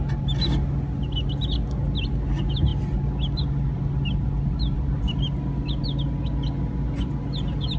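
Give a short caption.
A brood of baby chicks peeping: many short, high peeps overlapping all through, over a steady low hum.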